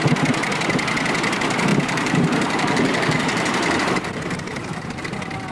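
Ride-on miniature steam locomotive running along the track, its exhaust and wheels on the rails making a dense, rumbling, mechanical noise with irregular low thumps. The sound drops noticeably about two-thirds of the way through, and a faint falling squeal comes near the end.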